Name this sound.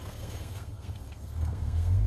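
bull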